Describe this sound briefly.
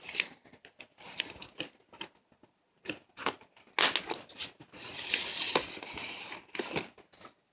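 A plastic Blu-ray case, its discs and paper inserts being handled: bursts of paper rustling and plastic rattling, broken by sharp plastic clicks.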